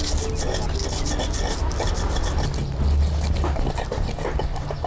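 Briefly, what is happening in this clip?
Stone pestle (ulekan) grinding and pounding chilies, shallots, garlic and candlenuts in a stone mortar (cobek): irregular scraping with frequent sharp knocks of stone on stone as the spice paste is crushed.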